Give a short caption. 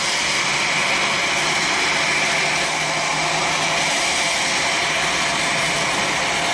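Boeing 737's jet engines running steadily at low thrust as it taxis onto the runway and lines up, a continuous even jet noise with no spool-up.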